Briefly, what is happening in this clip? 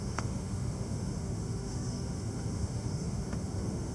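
Steady outdoor ambience: a low constant rumble with a faint, high, insect-like trill over it and a few soft scattered clicks.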